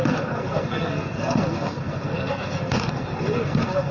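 A volleyball struck by hand four times during a rally, sharp slaps roughly a second apart, the first and third the loudest.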